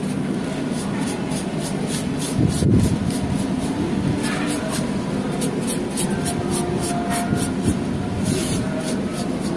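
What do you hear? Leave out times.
A wide paintbrush laying wet Aquaproof coating onto a cosplay armor piece, its bristles swishing and scraping in quick repeated strokes.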